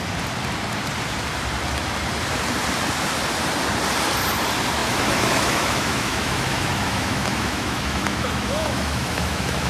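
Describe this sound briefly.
Steady rain falling on a city street, with a low traffic rumble and a few swells of tyre hiss as cars pass on the wet road.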